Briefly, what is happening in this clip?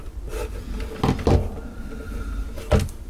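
Clicks, taps and knocks of hard plastic as the Atari 410 program recorder's plastic case is unscrewed, lifted and worked apart by hand.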